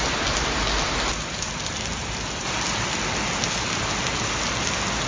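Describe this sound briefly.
Steady rain falling on paving, an even hiss that shifts in tone a few times where the footage cuts.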